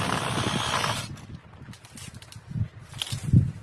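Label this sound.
power saw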